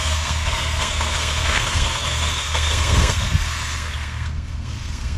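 DeWalt 20V battery pole saw running with a high motor-and-chain whine that starts abruptly, then cuts off about three and a half seconds in and spins down with a short falling whine. A steady low rumble sits underneath.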